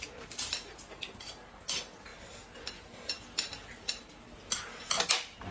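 Chopsticks clicking and scraping against a metal platter and a porcelain plate in scattered sharp taps while food is picked out. Near the end a louder, steady backing with a regular beat comes in.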